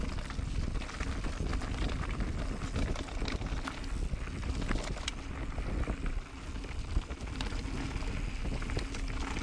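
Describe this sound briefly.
YT Capra AL 29er enduro mountain bike rolling fast down a rocky trail: tyres crunching over stones, with frequent knocks and rattles from the bike, under a deep rush of wind on the microphone.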